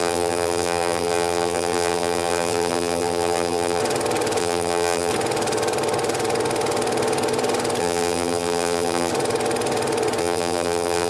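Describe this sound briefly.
Steady mechanical whir of a cine film projector running, with a constant hum.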